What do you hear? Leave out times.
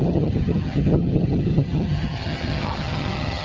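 Meiko K200C commercial dishwasher running.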